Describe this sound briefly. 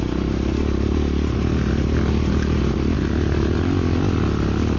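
Enduro dirt-bike engine running steadily, a low even engine note throughout.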